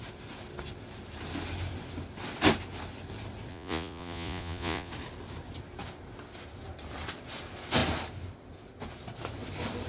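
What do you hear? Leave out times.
Heavy filled sacks dropped onto a stack of sacks.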